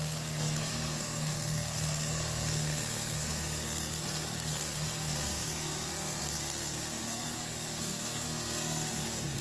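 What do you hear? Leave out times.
Farmall Super C's four-cylinder gasoline engine running hard at a steady speed while pulling the weight sled.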